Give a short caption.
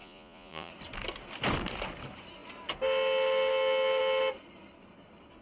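A vehicle collision, heard as a quick run of crunching impacts.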